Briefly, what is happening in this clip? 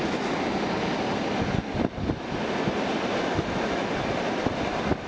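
Electric suburban train (elektrichka) running, heard from inside the carriage: a steady motor hum with wheel and rail noise and scattered clicks.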